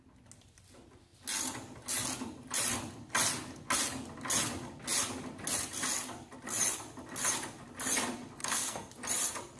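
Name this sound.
ratchet wrench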